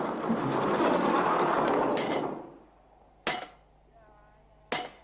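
A loud rushing noise that fades away about two and a half seconds in, then sharp knocks with a short ringing tail, three of them about a second and a half apart, over a faint wavering tone.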